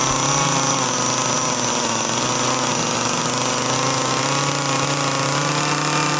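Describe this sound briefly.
Chainsaw running under load as it carves wood, its engine pitch wavering with the cut.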